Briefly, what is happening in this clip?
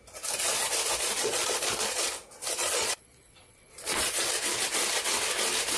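Peeled salad cucumber being grated on the coarse side of a stainless steel box grater.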